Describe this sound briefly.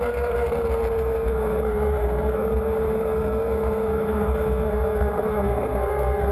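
Racing powerboat's engine running at speed over the water.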